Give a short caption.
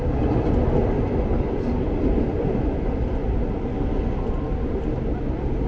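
Electric commuter train running.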